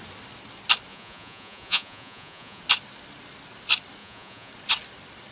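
Clock ticking, a single sharp tick about once a second over a quiet room.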